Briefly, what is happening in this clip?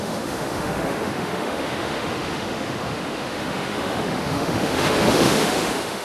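Small sea waves breaking and washing up a sandy beach, the surf rising and falling.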